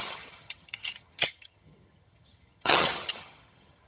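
Two gunshots about three seconds apart, each a sudden crack with a long echoing tail, with a single sharp click between them.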